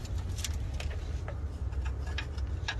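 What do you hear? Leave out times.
Plastic wire separator clips and corrugated wire loom on a truck wiring harness clicking and rustling as they are handled and pressed into place.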